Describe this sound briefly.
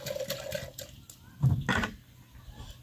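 Metal dishes (a steel cup, a teapot and a metal tray) knocking and clattering as they are rinsed by hand, with water poured over them.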